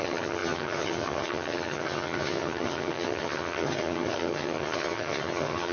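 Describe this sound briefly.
Befco Green-rite 258 overseeder turned slowly by hand crank: a steady rattling and clicking of the drive chain, sprockets and seed meters as seed is metered out for a calibration test.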